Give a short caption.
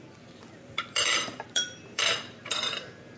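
Cutlery clinking and scraping against a plate of rice and chicken.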